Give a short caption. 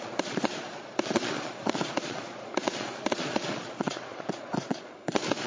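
A 412-shot compound fireworks cake firing in rapid succession: a dense, unbroken volley of launches and bursts.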